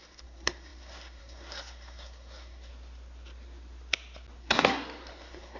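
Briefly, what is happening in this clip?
A snap-off utility knife blade slicing through the stitching along the edge of a leather boot upper, giving a few sharp, scattered clicks as the threads part.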